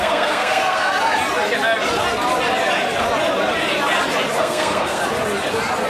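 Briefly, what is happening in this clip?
Ringside crowd of boxing spectators chattering and calling out, many voices overlapping at a steady level in a reverberant hall.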